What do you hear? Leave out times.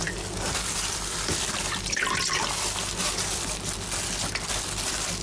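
Wet fabric being squeezed and pressed down into a steel bowl of liquid by a hand in a thin plastic glove: squelching and sloshing.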